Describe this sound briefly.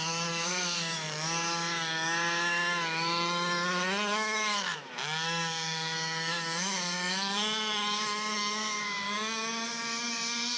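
Small two-stroke gasoline engine of a 1/5-scale Losi K&N Desert Buggy RC car running at high revs, its pitch rising and falling with the throttle.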